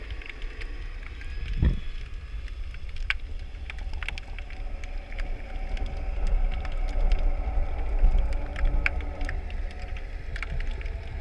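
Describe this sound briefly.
Underwater sound through a diving camera.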